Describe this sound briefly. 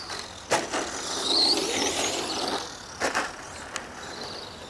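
Team Associated SC10 electric short-course RC trucks running.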